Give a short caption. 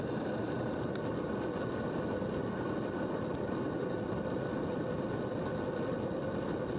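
Steady wind rushing over a Garmin VIRB action camera's microphone as a road bike descends a mountain highway at speed, with a couple of steady tones running through it.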